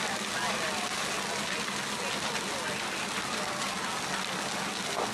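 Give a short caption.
A fully involved wood-frame house fire crackling, with many sharp pops throughout.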